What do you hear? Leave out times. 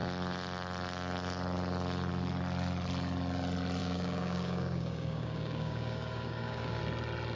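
Single piston engine and propeller of an experimental SuperSTOL Cessna 170B taildragger at full takeoff power through a short takeoff roll, lift-off and climb.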